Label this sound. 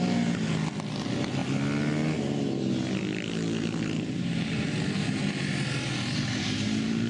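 motorcycle engine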